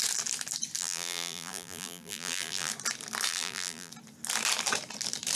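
Topps Chrome baseball card pack wrappers being crinkled and torn open by hand: irregular crackling and rustling, in bursts of varying loudness.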